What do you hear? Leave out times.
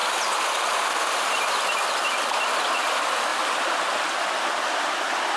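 Shallow creek rushing and babbling over rocks in a steady, even wash of water noise, with a few faint high chirps over it.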